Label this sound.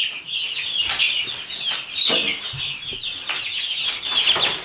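chicks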